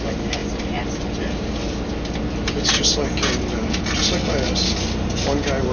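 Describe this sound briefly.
Steady low engine and road rumble inside a moving tour coach's cabin, with scattered small clicks and rattles.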